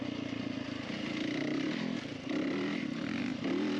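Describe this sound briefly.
Yamaha WR450F dirt bike's single-cylinder four-stroke engine running under way, its pitch rising and falling again and again as the throttle is worked through the gears.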